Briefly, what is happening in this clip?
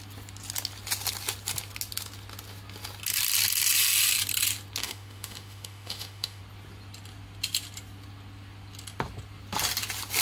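Small plastic candy bags crinkling and being torn open, and tiny candy beads poured with a rattling rush into the compartments of a plastic toy vending-machine candy dispenser.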